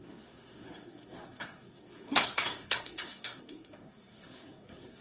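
Wooden carrom men clacking against each other and the board as they are gathered and set in the centre formation for a new board. A quick run of sharp clacks comes about two seconds in, the first the loudest.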